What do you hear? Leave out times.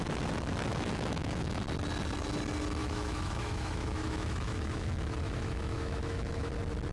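Car engines at full throttle in a street dig race from a standing start, heard from inside a car.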